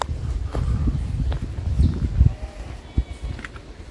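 Footsteps on a paved road with an uneven low wind rumble on the microphone, and a few short scuffs and clicks.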